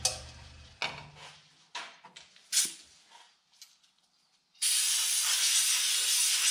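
Compressed-air blow gun blowing chips out of a milling-machine vise: a steady hiss that starts about four and a half seconds in. Before it, the mill's motor hum cuts off about half a second in, followed by a few light knocks of tools being handled.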